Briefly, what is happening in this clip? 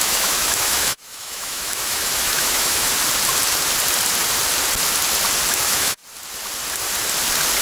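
Steady rain hiss.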